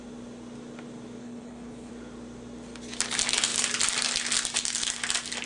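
Plastic hardware packaging crinkling and rustling as it is handled and opened to get a brass pipe bushing out, starting about three seconds in and going on busily to the end.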